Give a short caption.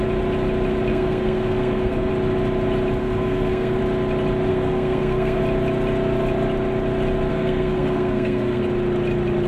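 Goggomobil's air-cooled two-stroke twin engine running steadily while the car cruises along a country road.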